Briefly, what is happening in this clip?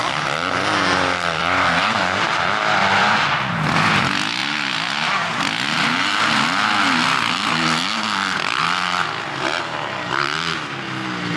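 Kawasaki KX250F single-cylinder four-stroke motocross engine ridden hard. Its pitch rises and falls over and over as the throttle is opened and closed through the track's turns and jumps.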